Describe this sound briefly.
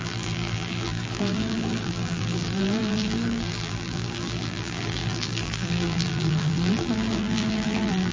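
A girl humming a wandering tune softly to herself in short phrases with gaps between them, over a steady low background hum and faint hiss.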